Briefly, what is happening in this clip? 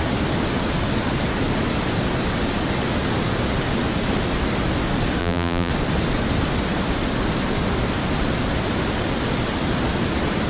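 Steady roar of a flooded river's rushing water: an even, unbroken hiss across all pitches.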